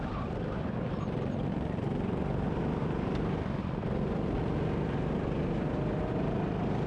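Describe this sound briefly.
Go-kart running flat out on a track, heard from on board, its engine note rising and falling as it goes through the corners.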